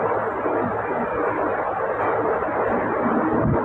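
A steady rushing noise with no voice in it, even in level throughout.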